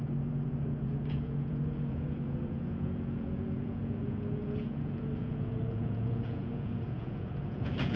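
ZiU-682G trolleybus cabin noise while under way: a steady traction-motor hum with a whine that rises slowly in pitch as the trolleybus picks up speed, over road rumble. A brief clatter near the end.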